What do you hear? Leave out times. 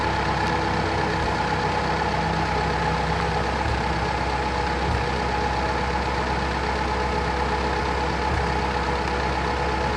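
LPG-fuelled Jelau forklift engine running steadily while the forks are raised and lowered on the mast.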